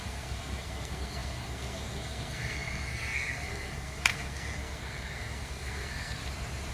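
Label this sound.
outdoor ambience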